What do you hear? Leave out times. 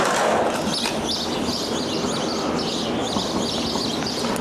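Farrier's hammer driving horseshoe nails through a polyurethane horseshoe into a horse's hoof.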